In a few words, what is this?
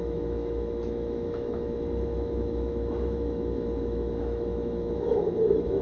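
hum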